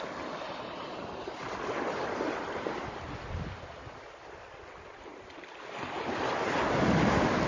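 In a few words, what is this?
surf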